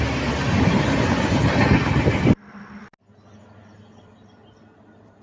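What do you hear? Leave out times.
Diesel-hauled passenger train passing close at speed: loud rushing rail noise from the coaches going by.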